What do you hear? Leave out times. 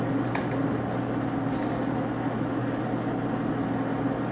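Steady low electrical hum with background hiss, like a fan or appliance running in a small room, broken by a few faint short taps.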